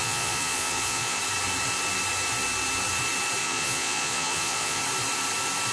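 Handheld hair dryer blowing hot air: an even rush of air with a steady high motor whine, running at constant speed.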